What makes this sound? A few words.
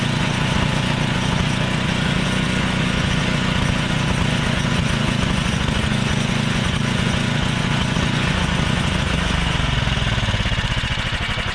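small engine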